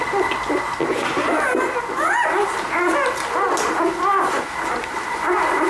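Newborn puppies squeaking and whimpering: many short, high cries that rise and fall in pitch, several overlapping.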